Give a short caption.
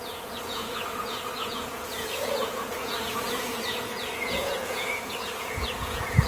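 Swarm of honeybees buzzing in flight: a faint, steady hum of many wings.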